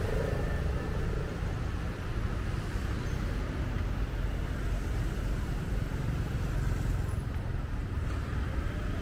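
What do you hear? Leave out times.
Street traffic.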